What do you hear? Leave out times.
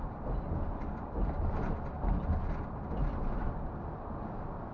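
Cab noise of a Scania bus cruising on the highway: steady engine drone mixed with road and tyre noise.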